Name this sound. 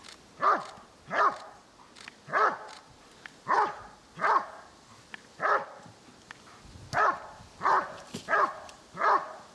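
dog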